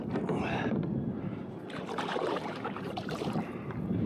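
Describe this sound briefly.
Water splashing and sloshing against the side of a kayak as a hooked yellowfin tuna thrashes at the surface while being brought alongside.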